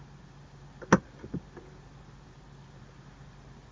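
A single sharp click about a second in, with a few faint taps before and after it, against a quiet car-cabin background: small handling sounds at the centre console.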